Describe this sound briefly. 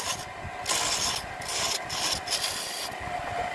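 Wood lathe spinning a log blank while a hand-held chisel cuts it: a rough scraping, rasping hiss as shavings are peeled off. It breaks off several times where the tool is lifted and the lathe's steady motor hum shows through.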